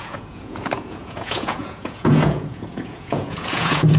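Cardboard firework packages being handled and shuffled in a cardboard box: rustling and scraping, with a few sharp knocks.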